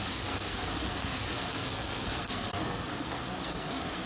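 Sliced onions and curry leaves sizzling steadily in hot oil in a frying pan.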